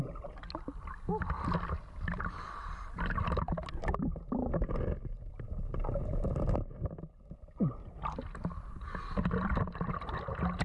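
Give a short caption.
Muffled rushing and sloshing of water around an underwater camera carried by a swimming diver, with irregular knocks against the housing.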